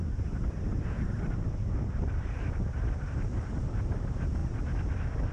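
Wind buffeting the microphone of a camera on a kite landboard riding at speed, a steady low rumble with a fainter, fluttering hiss above it.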